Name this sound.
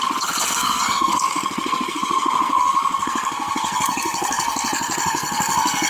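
tiller engine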